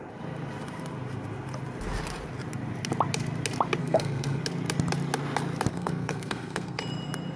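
A quick series of sharp clicks and clinks, about three a second, from hard objects knocking together. The last stroke leaves a short metallic ring. A low steady hum runs underneath.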